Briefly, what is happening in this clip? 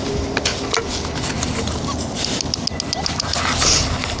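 Four-week-old Newfoundland puppies making small whines and squeaks.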